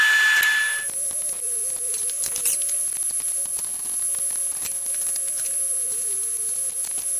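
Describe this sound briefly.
Stick (MMA) electrode welding arc crackling and sizzling while tacking galvanized steel angle brackets onto sheet steel.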